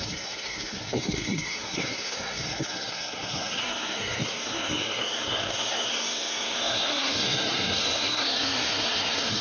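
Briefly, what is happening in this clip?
Mikado Logo 600 electric RC helicopter spooling up on the ground.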